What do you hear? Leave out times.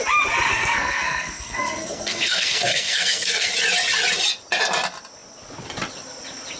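A knife slicing peeled tubers, with sparse sharp clicks, over a steady high insect drone.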